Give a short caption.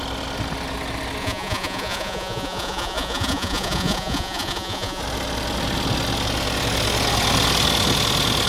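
A heavy truck's diesel engine idling steadily.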